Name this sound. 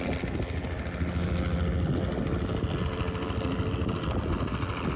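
cannon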